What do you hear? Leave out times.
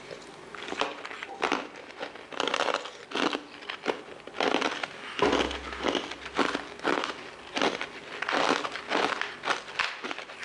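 Sharp crunching and cracking as frozen, frost-covered coloured ice pieces are bitten and chewed, in repeated clusters of cracks.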